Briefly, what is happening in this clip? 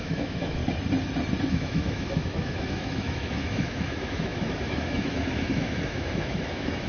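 Long train of passenger coaches rolling past close by: a steady rumble of steel wheels on rail with a fast clatter of wheels over rail joints.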